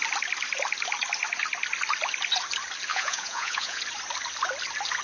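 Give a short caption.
A small stream trickling steadily.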